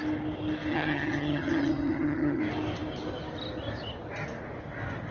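Crows cawing now and then in the open air. A steady low tone of unknown source sounds along with them through the first half, stopping about two and a half seconds in.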